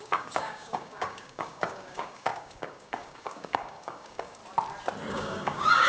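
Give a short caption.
Horse hooves clip-clopping at a walk on brick paving, an even run of sharp knocks.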